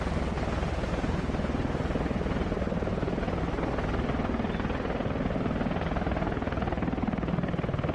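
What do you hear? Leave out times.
V-22 Osprey tiltrotor in helicopter mode on its landing approach.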